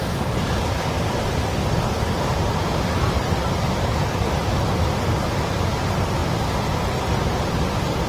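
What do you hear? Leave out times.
Floodwater pouring over a river weir.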